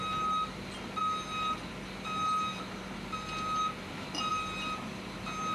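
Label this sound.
excavator travel alarm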